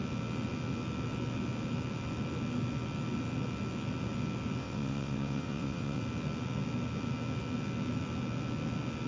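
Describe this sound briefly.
Natural-gas furnace firing with its burners lit and the circulating blower not yet on: a steady, unbroken mechanical noise with a low hum and a few constant high whining tones.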